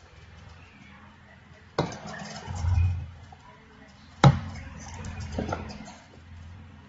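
Handling noise on a phone's microphone: two sharp knocks about two and a half seconds apart, then a smaller one, with crackling rustle and a low rumble between them.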